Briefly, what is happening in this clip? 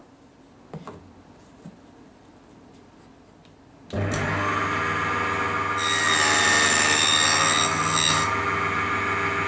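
A few light clacks of thin wooden strips knocking together and against a wooden bench.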